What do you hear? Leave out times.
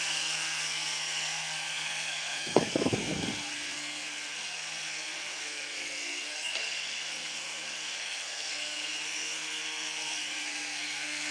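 Toy RC helicopter's small electric motors and coaxial rotors whirring steadily in flight.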